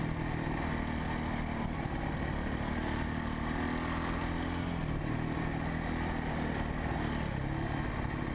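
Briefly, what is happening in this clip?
Yamaha YZ450F's single-cylinder four-stroke engine under way on a dirt track.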